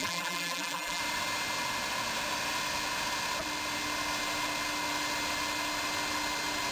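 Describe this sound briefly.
CNC milling machine's spindle driving a small end mill through aluminium plate under flood coolant: a steady whine with cutting noise.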